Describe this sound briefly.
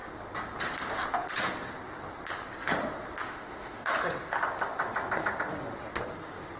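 Table tennis ball clicking against paddles and the table in a rally: an irregular run of sharp pings and taps.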